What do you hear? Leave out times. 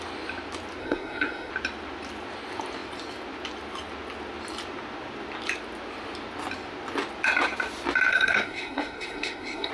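Eating by hand from a ceramic plate and small bowl: scattered small clicks and clinks of the dishes being handled, with soft mouth sounds.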